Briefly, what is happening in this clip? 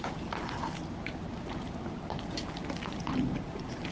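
A utensil stirring sticky, sauce-coated instant noodles in a cup: soft squishing with a handful of light, separate clicks of the utensil against the cup.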